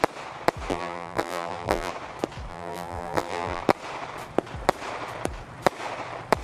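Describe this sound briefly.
Final Showdown fireworks compound firing a rapid sequence of shots.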